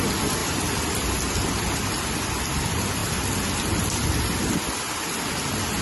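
Heavy rain pouring onto a flat concrete rooftop as a steady hiss, with low thunder rumbling underneath that eases about four and a half seconds in.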